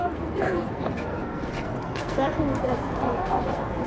Khoroo, Ulaanbaatar, Mongolei - steps
children's day 2013, microphone on street level of the peace avenue
Border Ulan Bator - Töv, Монгол улс, 1 June 2013